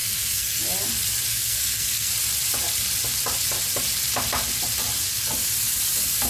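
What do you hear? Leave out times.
Steaks sizzling and frying in a pan, a steady hiss as they sear.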